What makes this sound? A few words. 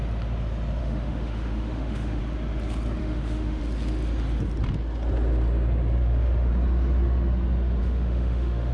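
truck engine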